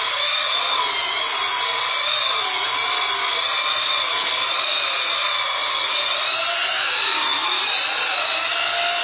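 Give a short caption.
Duratrax Evader RC truck's electric motor and drivetrain whining at high revs as it spins donuts, the pitch wavering up and down with the throttle.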